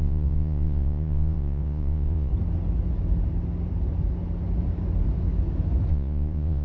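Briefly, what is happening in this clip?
A 4x4 on the move: a steady low rumble of engine and road noise.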